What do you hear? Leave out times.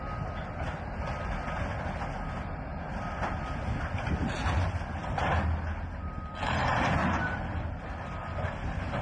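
Diesel excavator running while it tears into the wooden structure of a grain elevator. Timber cracks and debris crashes down several times.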